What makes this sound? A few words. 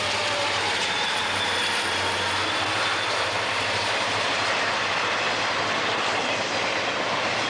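freight train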